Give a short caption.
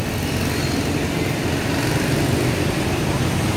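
Road traffic.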